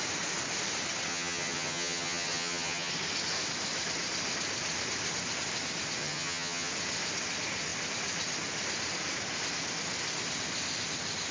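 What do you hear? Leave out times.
Jute mill processing machines running: a loud, steady, unbroken mechanical noise.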